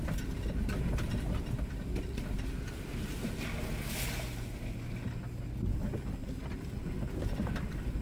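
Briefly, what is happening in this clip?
Cabin sound of an SUV crawling a dirt off-road trail: a steady low engine-and-tyre rumble with knocks and rattles from the body over bumps.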